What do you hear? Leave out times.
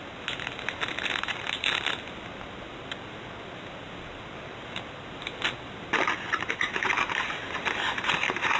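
Clear plastic packaging bag crinkling and rustling in the hands, with light handling clicks of cardboard and small parts, in scattered bursts with quiet gaps between.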